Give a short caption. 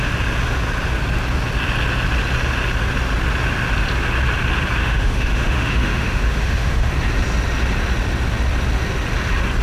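Steady wind over a GoPro's microphone in parasail flight: a low, even rumble with a fainter hiss above it.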